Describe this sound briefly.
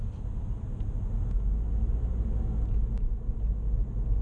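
Road noise inside a moving car's cabin: a steady low rumble of engine and tyres, with a few faint scattered ticks.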